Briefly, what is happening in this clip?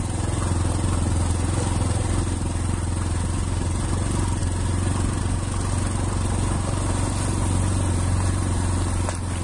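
Bajaj Platina commuter motorcycle's single-cylinder four-stroke engine running steadily under load, carrying three riders over a rough gravel track.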